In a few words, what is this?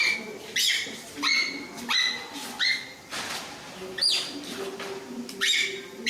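monkey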